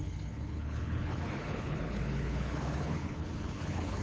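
Opel Mokka on the move, heard from inside the cabin: a steady low engine hum with road noise.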